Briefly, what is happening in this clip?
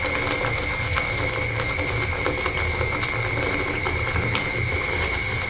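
Luchi deep-frying in hot oil in a kadai: steady sizzling with scattered little crackles and pops. A steady high-pitched whine runs under it.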